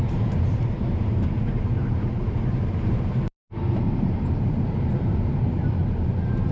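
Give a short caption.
Combine harvester running under load while harvesting corn, heard from inside the cab: a steady low drone of engine and threshing machinery.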